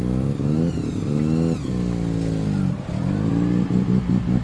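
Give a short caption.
Mazda RX-2's rotary engine revving in a few quick blips that rise and fall.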